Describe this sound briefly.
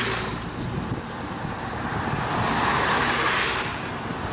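Street traffic on a city bridge.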